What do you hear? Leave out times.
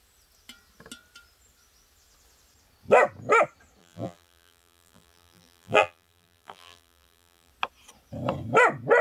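A dog barking about a dozen times in short single and double barks, in irregular bursts with pauses between. Fainter taps of a knife on a wooden cutting board fall between the barks.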